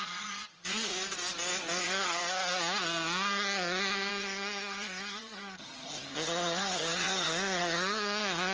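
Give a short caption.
65cc two-stroke motocross bike engines revving hard, their pitch rising and falling over and over.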